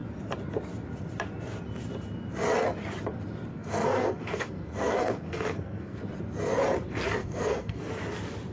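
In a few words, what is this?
marking gauge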